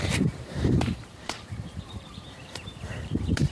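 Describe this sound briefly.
Sharp single cracks of airsoft guns firing, about seven, spaced irregularly.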